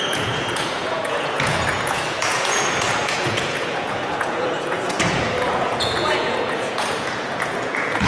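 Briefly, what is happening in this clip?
Table tennis balls clicking irregularly off bats and tables from several matches played at once, over background chatter.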